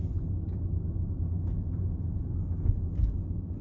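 Steady low road rumble inside a Tesla's cabin as it drives at about 20 mph, with a few faint scattered ticks.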